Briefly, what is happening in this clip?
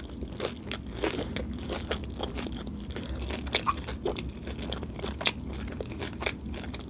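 Close-miked chewing and biting of hard Nacho Cheese Doritos taco shells.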